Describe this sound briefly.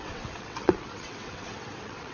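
Hands rubbing masala marinade into a whole chicken in a large vessel: soft handling noise against a steady low background rumble, broken by three sharp knocks as the chicken or the vessel is moved.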